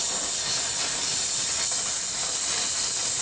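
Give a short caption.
Gas torch flame hissing steadily as it heats the bottom bracket joint of a bicycle frame.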